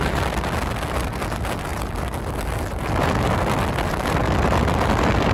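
Road and wind noise of a car driving on the highway, a steady rush that swells about three and a half seconds in and again near the end.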